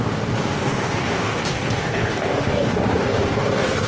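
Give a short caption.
An engine running steadily, a low pulsing drone with a few faint clicks over it.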